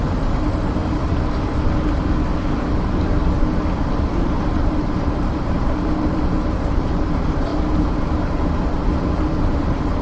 Boone, NC, USA - Outside Brick Stairwell
The sound of rain from the 3rd floor doorway of Coltrane Residence Hall with residents talking in the background